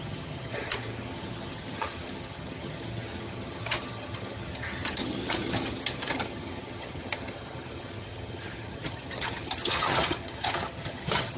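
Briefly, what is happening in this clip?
The plastic bottom case of a Lenovo IdeaPad 330S laptop clicking and snapping as its clips are pried loose and the cover is lifted off. The clicks come in an irregular scatter.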